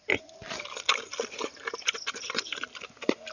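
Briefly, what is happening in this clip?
A young pig eating mashed feed from a steel bowl: irregular wet chomping with sharp clicks.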